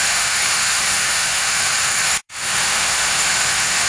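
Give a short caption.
Minced meat with onion, garlic and freshly added soy sauce frying in a pan, giving a steady sizzle.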